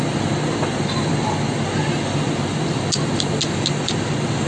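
Steady low rumble of distant city traffic, with a quick run of five short, high-pitched chirps about three seconds in.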